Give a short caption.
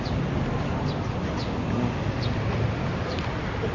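Sparrows chirping in short, scattered calls over a steady low rumble of street traffic.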